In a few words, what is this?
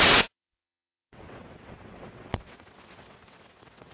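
static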